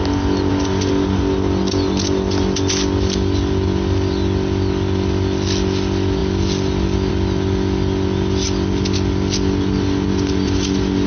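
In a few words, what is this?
sprayer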